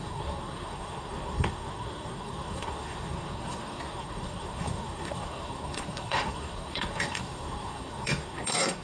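Water heating in a stainless steel pot with beef short ribs, coming up to the boil: a steady bubbling hiss. In the second half a ladle stirs in the pot, giving a few short knocks and splashes, the loudest near the end.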